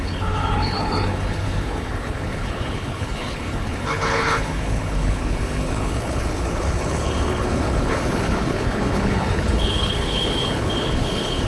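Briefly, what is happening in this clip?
Dense city road traffic: engines and tyres make a steady low rumble.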